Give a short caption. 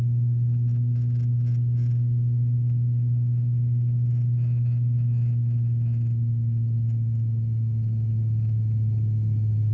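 Airliner engine drone heard inside the cabin in flight.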